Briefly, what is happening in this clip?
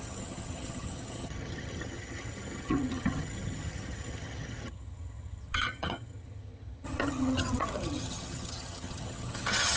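Barberries sizzling in a hot steel pan while a wooden spoon stirs them.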